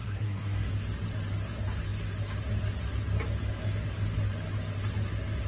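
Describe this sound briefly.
Ground tomato sizzling in a hot non-stick wok with sautéed methi leaves, a wooden spatula scraping and knocking against the pan as it is stirred, over a steady low hum.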